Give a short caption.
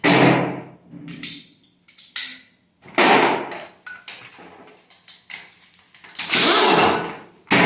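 Hand tools and metal parts clanking and knocking while the intake manifold is taken off a Toyota 1FZ straight-six engine.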